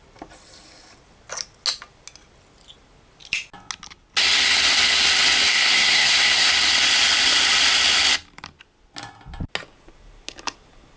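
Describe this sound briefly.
Aluminium stovetop moka pot being readied for coffee: clicks and clinks as it is handled and unscrewed.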